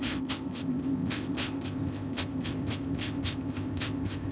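Hand trigger spray bottle spritzing a pork shoulder laid on aluminium foil: quick hissing squirts, about three or four a second, over a steady low hum.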